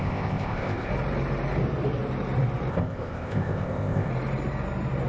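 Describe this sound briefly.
Large John Deere row-crop tractor's diesel engine running steadily while it backs up to, hitches and pulls a tillage implement. The engine sound changes abruptly several times.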